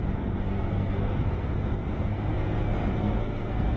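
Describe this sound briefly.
Yamaha motorbike's engine running steadily at road speed, with heavy wind rush on the handlebar-mounted camera's microphone.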